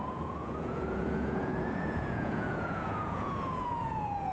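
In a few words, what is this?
fire truck siren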